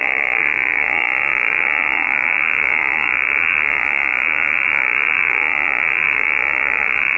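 Yaesu FTdx10 HF receiver on the 80-metre band in lower sideband, its speaker giving out steady noise that is man-made interference radiated by a computer-controlled washing machine's AC variable-speed motor drive.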